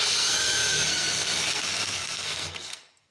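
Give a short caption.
Cordless drill with a step bit boring a hole through the side of a steel tin can.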